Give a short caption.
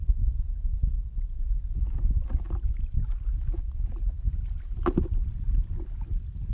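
Wind buffeting an outdoor camera microphone in a steady low rumble, with scattered small clicks and rustles of handling.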